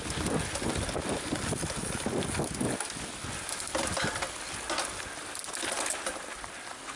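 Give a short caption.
Mountain bike ridden fast over a rough dirt track, with wind buffeting the microphone, a low rumble from the tyres and ground, and scattered clicks and rattles from the bike over the bumps.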